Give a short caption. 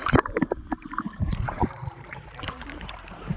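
Water splashing after a person's jump from a cliff into a lagoon.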